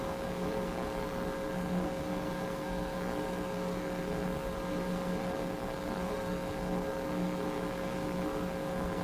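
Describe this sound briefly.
Steady electrical mains hum, several steady tones held without change.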